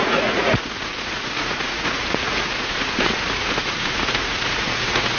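Steady hiss and crackle of an old film soundtrack, with a few faint clicks, two within the first second and one about two and a half seconds in.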